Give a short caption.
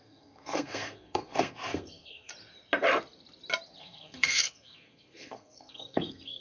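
Kitchen knife slicing through raw pike fillet and scraping on a plastic cutting board, in a series of irregular short strokes.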